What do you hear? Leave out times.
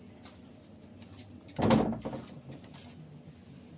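Crickets chirping steadily in the background.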